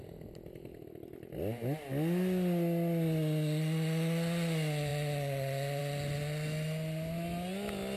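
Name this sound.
chainsaw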